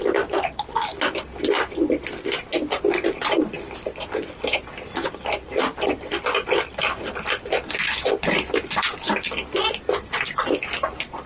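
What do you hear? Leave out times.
Close-miked wet chewing and smacking of tteokbokki rice cakes in sticky red sauce, with many short irregular clicks and taps from chopsticks.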